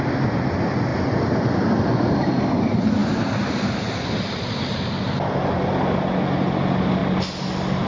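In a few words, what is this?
fire engine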